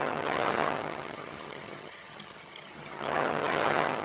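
Small waves washing up over a coral-rubble beach, two swells of surf about three seconds apart.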